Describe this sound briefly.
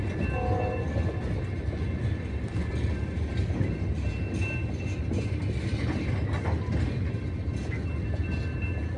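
A freight train of tank cars rolling steadily past: a continuous rumble of steel wheels on rail. Short pitched sounds break in a few times.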